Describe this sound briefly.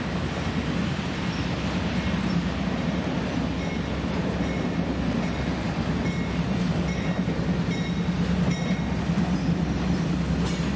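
Union Pacific Big Boy 4014's steam-hauled train rolling past, a steady heavy rumble and clatter of wheels on the rails.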